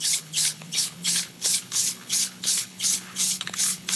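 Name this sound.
spray paint can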